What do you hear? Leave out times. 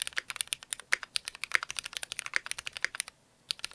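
Fast, continuous typing on a KBDfans KBD67 MKII mechanical keyboard with a brass plate and retooled Cherry MX Black linear switches: a dense run of key clacks with a few brief pauses.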